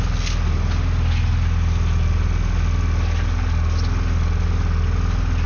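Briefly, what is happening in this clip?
Engine on a small fishing boat running at a steady idle, a low even hum, with a few light clicks over it.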